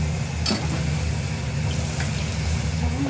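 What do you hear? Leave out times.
Metal spatula stirring beef stew in a nonstick pot, scraping through the meat and broth as it cooks.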